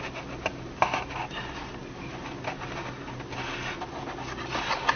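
Fingers pressing and rubbing a printed cardstock strip down onto a paper box: faint paper rubbing and scratching with a few light clicks, busier near the end.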